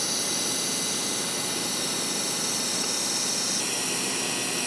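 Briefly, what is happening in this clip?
TIG welding arc on the nozzle's bars.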